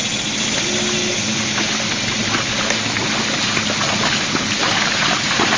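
A Thoroughbred horse's hooves splashing through shallow water at a walk, the irregular splashes starting about two seconds in and coming more often toward the end.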